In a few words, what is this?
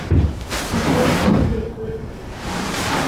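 person moving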